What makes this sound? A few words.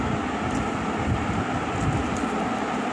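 scissors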